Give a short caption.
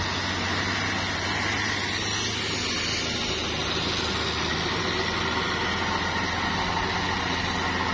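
Diesel engines of heavily loaded Mitsubishi Fuso trucks running hard as they climb a hill, with a steady engine and road noise.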